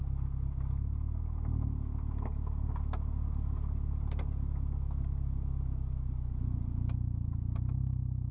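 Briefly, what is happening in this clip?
The 2010 Ford Fusion's 2.5-litre inline-four running through a custom exhaust, heard at the tailpipes: a steady low drone with a few sharp ticks.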